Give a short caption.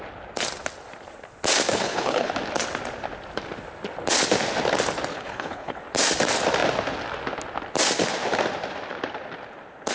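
Kalimbo 16-shot consumer firework battery firing its shots in sequence.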